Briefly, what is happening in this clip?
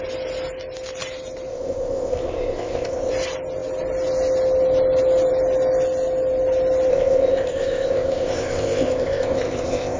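Vacuum cleaner running steadily, a constant motor tone under a rushing hiss of air.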